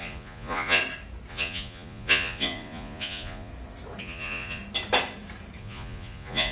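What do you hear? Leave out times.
Cutlery clinking and scraping against plates and dishes during a meal, in irregular bursts of short, sharp clinks.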